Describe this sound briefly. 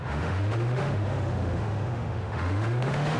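1997 Scania's turbocharged V8 diesel being revved at a standstill, heard at the exhaust outlet of a pipe that loops back and forth along the frame.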